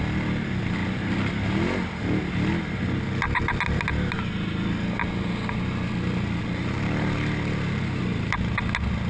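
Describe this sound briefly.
Can-Am Renegade 800 ATV engine running steadily while the quad wades through deep water, with frequent sharp clicks and knocks coming in clusters.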